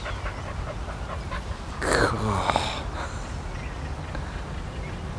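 A dog yelping once about two seconds in, the cry falling in pitch, over a steady low rumble.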